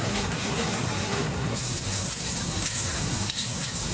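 A steady low mechanical drone in a commercial kitchen. Near the end come a few light clinks of steel pans as diced vegetables are tipped from one pan into a saucepan.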